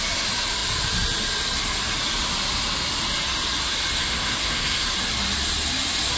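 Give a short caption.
Handheld hair dryer blowing steadily on its motor and fan, a continuous rushing hiss.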